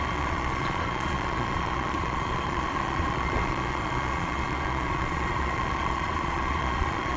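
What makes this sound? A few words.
garbage truck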